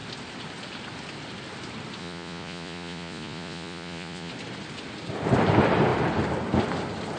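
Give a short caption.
Heavy downpour of rain falling steadily in a sheet, hissing on the ground and surfaces.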